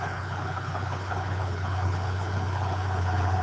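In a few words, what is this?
bulldozer engine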